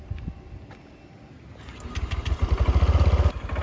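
Honda Click scooter's single-cylinder four-stroke engine starting about halfway through and running with a fast low pulsing that grows louder, after a few light clicks.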